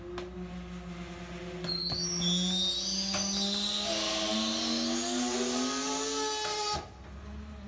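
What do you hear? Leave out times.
Loadmaster rear-loader garbage truck running its packer cycle.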